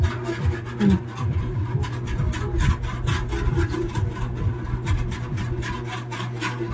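Clear plastic wrapping crinkling and rustling in irregular bursts as a plastic-wrapped solar flood light is handled, over a steady low hum.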